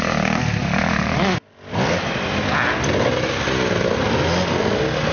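Enduro dirt bike engines revving, rising and falling in pitch. The sound drops out briefly about one and a half seconds in, then several bikes are heard revving on a steep, muddy climb.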